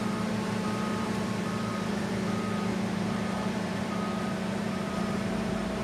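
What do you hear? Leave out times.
Heavy diesel road-construction machinery running.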